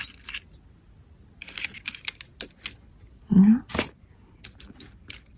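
Seashells clicking and clacking against one another as they are picked up, set down and shifted by hand on a fabric-covered board: scattered light clicks, with a quick cluster about one and a half seconds in.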